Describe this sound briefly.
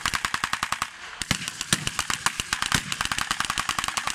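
Continuous blank gunfire from a staged battle.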